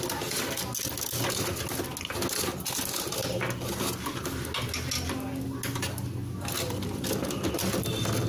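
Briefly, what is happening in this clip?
Scattered clicks, knocks and rattles of hands working inside an open desktop PC case, handling plastic and metal parts and cables around the motherboard.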